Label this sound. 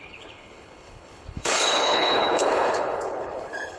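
revolver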